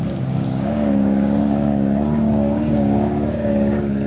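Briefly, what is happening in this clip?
A motor vehicle engine running and revving, its pitch rising and falling.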